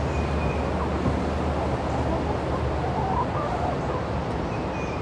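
Backyard ambience: a steady hiss with a few faint bird chirps now and then.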